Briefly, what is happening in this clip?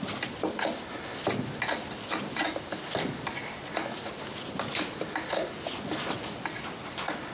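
Irregular metal clinks and knocks as a cast tail-shaft adapter housing is handled and seated against an NV242 transfer case.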